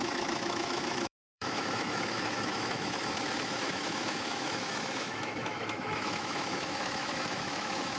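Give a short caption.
Small steam road engine running steadily along a paved lane, a continuous mechanical running sound with the noise of its wheels on the road.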